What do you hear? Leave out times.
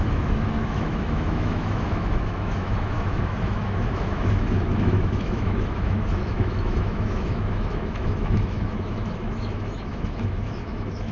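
Steady wind noise on a bicycle-mounted action camera's microphone during a ride, a low rumble with a hiss above it.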